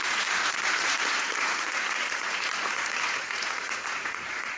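Audience applauding: many hands clapping together, tapering off near the end.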